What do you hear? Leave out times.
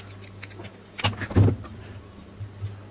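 Hard plastic torch housing parts handled on a wooden desk: scattered light clicks and taps.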